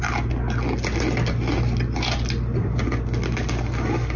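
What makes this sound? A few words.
chewing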